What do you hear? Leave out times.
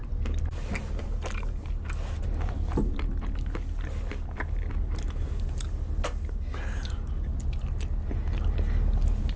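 Close-miked eating sounds of two people biting and chewing chocolate-coated ice cream bars, played backwards: dense crackly bites and chewing over a steady low hum.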